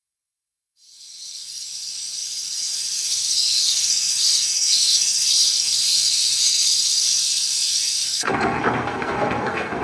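A chorus of cicadas droning in a steady high hiss that fades in after a second and a half of silence. About eight and a half seconds in, a louder and fuller cicada buzz takes over, then fades.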